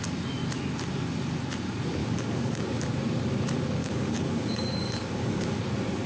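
Light, irregular clicks of a phone number being tapped in on a smartphone keypad, about a dozen taps, over a steady low background hum. A brief high beep sounds about four and a half seconds in.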